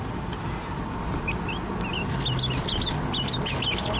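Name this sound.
quail chick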